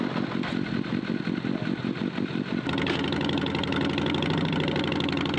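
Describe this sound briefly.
Motorcycle engine idling with a pulsing, uneven firing beat.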